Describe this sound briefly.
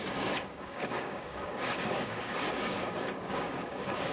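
MagneGas2 torch flame hissing steadily as it plays on a piece of tungsten.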